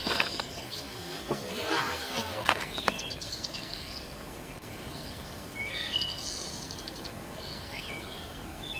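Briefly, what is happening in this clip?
Outdoor ambience of small birds singing, many short high chirps repeating throughout.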